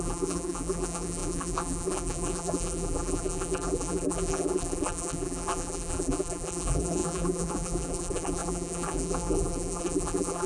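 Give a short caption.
Underwater sound of small rocks rolling and knocking against each other across the sea floor as the current and tide move them: a continuous crackle of clicks over low rushes of moving water.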